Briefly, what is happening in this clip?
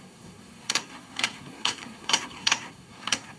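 Essex miniature chain-stitch sewing machine (c. 1947) worked by its hand crank.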